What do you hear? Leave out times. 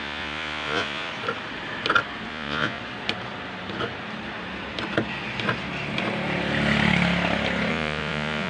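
Scissors snipping through cotton trouser fabric in short, scattered clicks over a steady background hum.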